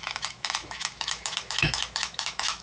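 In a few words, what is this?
utensil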